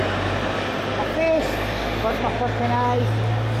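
A vehicle engine running with a steady low hum, with a few faint snatches of voices over it.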